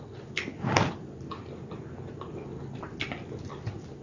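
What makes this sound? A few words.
fork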